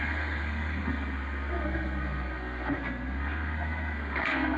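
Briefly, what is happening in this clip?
Tata Hitachi 210 hydraulic excavator's diesel engine running steadily as the boom and bucket work.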